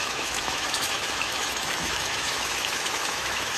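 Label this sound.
frying chicken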